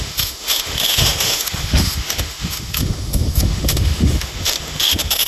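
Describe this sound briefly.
Irregular scratching and scraping of a wire-loop clay carving tool cutting grout lines into a soft cement rock-pattern facing, in short strokes, over a low uneven rumble.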